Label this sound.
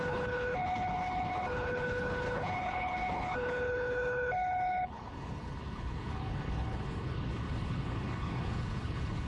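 crossing alarm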